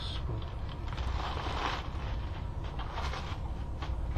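Snack bags and packaging rustling and crinkling on and off as items are pulled from a care-package box, over a steady low hum.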